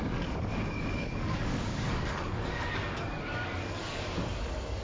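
Expedition Everest's steel roller coaster train running along its track: a steady rumble of wheels on rail with a faint wheel squeal.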